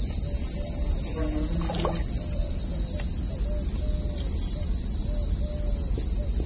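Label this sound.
insects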